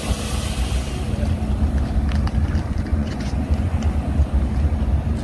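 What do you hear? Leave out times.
Steady low rumble of a stopped Metra commuter train's diesel locomotive running at idle.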